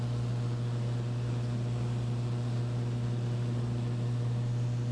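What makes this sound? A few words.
pouring water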